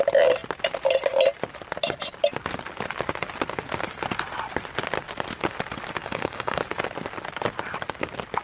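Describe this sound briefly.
Rain pattering on a tarp overhead.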